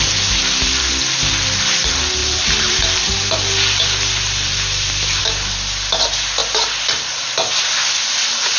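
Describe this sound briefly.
Stir-frying in a wok: garlic and chillies sizzling in hot oil while a metal ladle scrapes and clinks against the pan.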